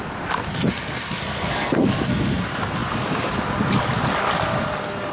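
Wind buffeting the microphone over small waves washing against breakwall rocks, a steady rushing noise, with a few faint clicks and one louder knock a little under halfway through.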